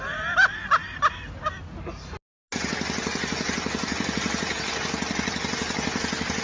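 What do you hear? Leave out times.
Vibratory rammer (jumping-jack compactor) running, a steady engine noise with a fast even pulse.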